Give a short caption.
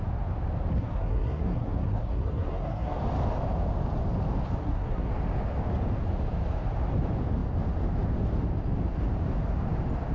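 Steady low rumble of a car driving on a city street, engine, tyre and road noise together.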